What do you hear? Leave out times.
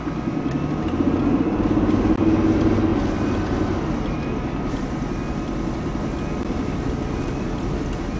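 Car cabin noise while driving.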